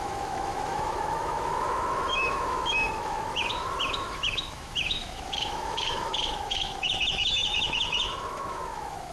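A siren-like wailing tone slowly rising and falling in pitch, joined about two seconds in by a run of short high chirps that come faster and louder before stopping about a second before the end.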